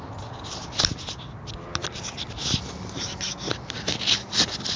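Close rustling and scratching handling noise in short irregular strokes, with one sharp click about a second in.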